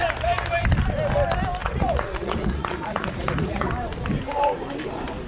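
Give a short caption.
Indistinct voices of players and spectators calling out and chattering over one another, with scattered claps.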